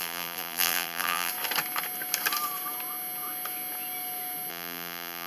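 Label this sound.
packaging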